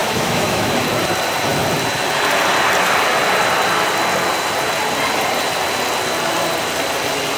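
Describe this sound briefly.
Artificial indoor rain falling steadily onto a shallow pool, an even hiss of drizzle on water.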